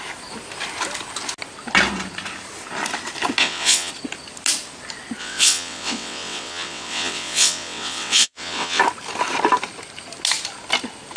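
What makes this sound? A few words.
knocks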